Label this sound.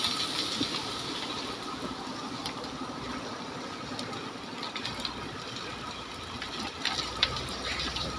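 ambient noise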